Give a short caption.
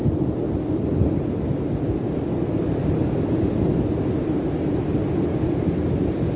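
Steady low rumble of wind buffeting the microphone, mixed with surf breaking on the beach.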